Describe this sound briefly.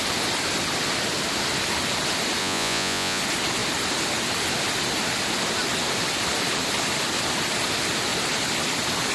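Waterfall pouring over rocks into a pool below: a loud, steady rushing roar of falling water.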